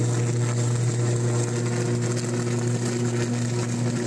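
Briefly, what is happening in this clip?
High-voltage power-line arc at a pole-top fuse cutout worked with a hot stick: a couple of sharp cracks.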